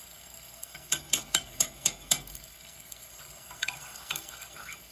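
A spoon of gochujang paste knocked and scraped against a saucepan, a quick run of about six sharp taps a second in, then stirring of the thick sauce with a wooden spatula, with a few lighter taps. Under it, the steady sizzle of chicken frying in oil on the next burner.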